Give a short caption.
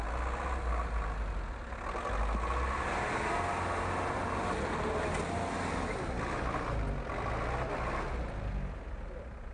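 Off-road vehicle engines running in snow.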